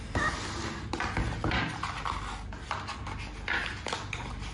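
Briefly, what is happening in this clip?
Cardboard packaging and small gadget accessories handled by hand: scattered rustles, taps and clicks, a few of them louder.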